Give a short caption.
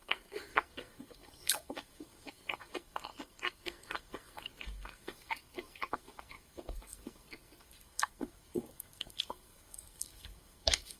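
Close-miked chewing of raw sea bass sashimi.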